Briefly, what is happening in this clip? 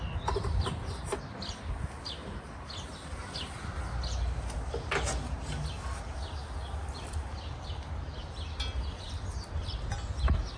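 Birds chirping over and over in short high notes.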